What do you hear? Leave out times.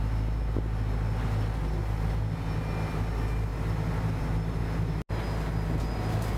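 Fishing boat's inboard engine droning steadily under way, heard from inside the cabin, with a low, even hum.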